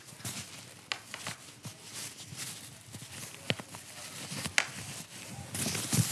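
Rustling and scratching of a blouse rubbing against a clip-on lapel microphone as the wearer tugs the collar and works its buttons, with scattered small clicks and a denser patch of rustle near the end.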